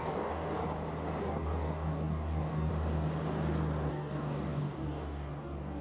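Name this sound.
diesel train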